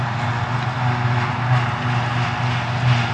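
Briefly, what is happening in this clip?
A New Holland FX60 forage harvester running steadily as it picks up and chops grass silage, with the tractor and trailer alongside. It makes a constant engine drone with a broad rushing noise over it.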